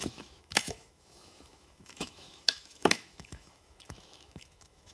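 A few sharp clicks and light taps from a plastic sauce bottle being handled, the loudest about three seconds in.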